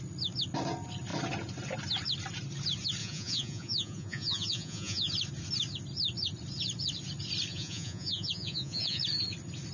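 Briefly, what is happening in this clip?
Birds chirping.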